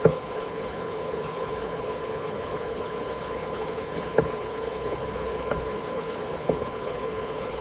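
Wooden spoon stirring a thick soap mixture in a stainless steel pot, knocking against the pot a few times, over a steady appliance hum.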